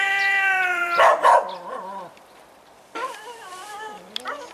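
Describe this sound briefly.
Cats' aggressive yowling.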